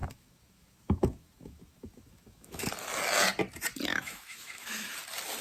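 A few knocks and bumps as the camera is handled and set in place, then a second or two of rustling and scraping as hands move items in a cardboard box.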